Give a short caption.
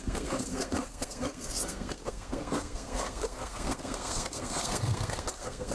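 Soft, snow-like freezer frost being bitten and chewed close to a clip-on microphone: a dense, continuous crunching made of many small crackles.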